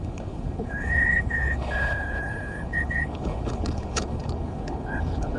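A clear whistle of a few held notes, first rising and then level, starting about a second in and lasting about two seconds. Light clicks follow from the spinning reel as its handle is turned.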